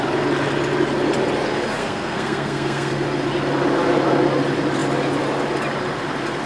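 Steady low hum of an idling engine, with a constant droning tone.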